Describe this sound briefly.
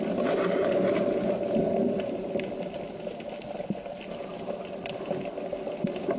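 Underwater ambience picked up through a camera's waterproof housing.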